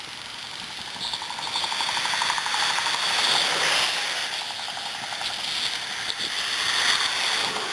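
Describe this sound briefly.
Spinning fishing reel clicking rapidly as a hooked snook is fought, over a steady hiss of wind on the microphone.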